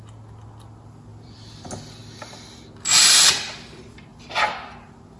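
Cordless drill briefly driving a small screw into a metal bracket on a drawer front, one short run of about half a second roughly three seconds in, with a smaller burst about a second later. The clutch is set low, at 15, so the screw does not strip its hole. Light clicks and rubbing from handling the screws and hardware.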